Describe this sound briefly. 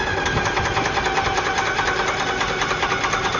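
An engine running.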